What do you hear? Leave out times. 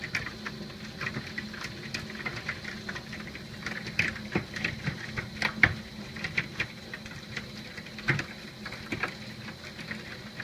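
Hailstones falling with rain: a steady hiss dotted with a dense, irregular patter of sharp clicks as the stones strike hard surfaces.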